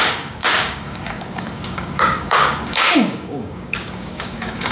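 Five sharp cracks in quick succession over about three seconds, each dying away quickly; the first two are the loudest.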